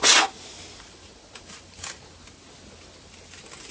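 A single brief rasping scrape as a small screwdriver is worked in the bore of a wooden toy wheel to clean out the hole, followed by a few faint handling clicks.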